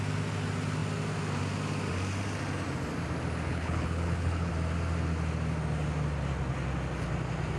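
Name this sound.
tractor engine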